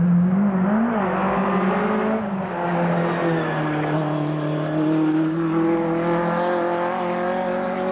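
Simca 1000 rally car's engine driven hard at high revs on a tarmac stage. The note drops briefly as it changes gear about two seconds in, then holds a steady, slowly rising pitch.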